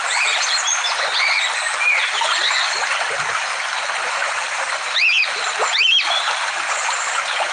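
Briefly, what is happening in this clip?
Many small aviary birds chirping and twittering together in a dense, unbroken chatter.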